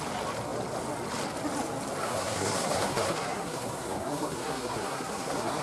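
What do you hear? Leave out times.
Steady murmur of a crowd, many people talking at once with no single voice standing out, over a low rumble of wind on the microphone.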